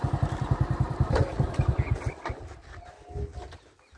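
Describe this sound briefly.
Motorcycle engine running at low road speed with a low, even pulsing.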